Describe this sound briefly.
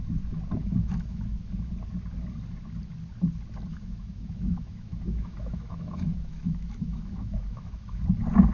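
Low, dull rumble of water and wind around a sailing kayak under way at sea, rising and falling unevenly.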